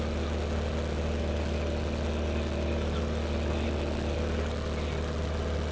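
L-13 Vivat motor glider's piston engine and propeller running steadily, with a deep even drone, heard from inside the closed cockpit canopy.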